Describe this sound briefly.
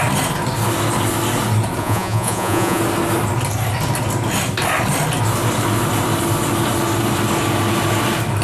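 Cricut Maker 3 cutting machine running a cut in vinyl: its motors whir as the blade carriage moves back and forth and the rollers feed the mat, over a steady hum with occasional clicks.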